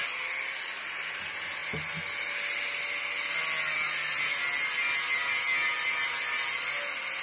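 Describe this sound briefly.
Electric angle grinder with an abrasive disc running continuously, grinding paint off a CD 100 SS motorcycle's steel fuel tank. It makes a steady motor whine that wavers slightly in pitch as the disc is pressed onto the metal, over a harsh high scraping hiss.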